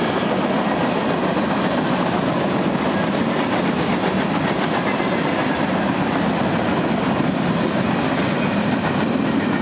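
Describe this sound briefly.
Freight cars of a manifest train rolling past, boxcars, tank cars and an auto-rack: a steady, even rumble and clatter of steel wheels on the rails.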